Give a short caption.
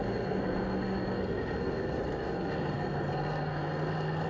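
Yamaha MT-10's inline-four engine running steadily at low speed, under a steady rush of noise.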